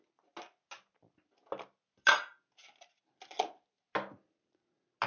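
A lightweight metal camping pot, its lid and the stove parts packed inside being unpacked and set down on a wooden table: a series of short, separate clinks and knocks, the loudest a little over two seconds in.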